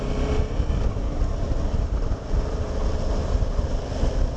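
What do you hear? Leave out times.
Motorcycle engine running while riding on the road, under a steady rush of wind on the microphone.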